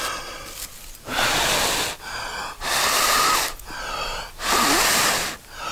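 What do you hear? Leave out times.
A man blowing hard and steadily into a small wood-burning stove to revive dying embers in its feather-stick and fungus tinder, about five long blows with quick breaths drawn in between, the breath rushing close on the microphone.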